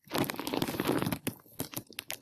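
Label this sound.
table covering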